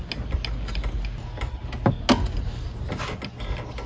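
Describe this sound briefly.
Socket wrench working a 14 mm pinch bolt on a scooter's front fork clamp as it is loosened: scattered metallic clicks and knocks.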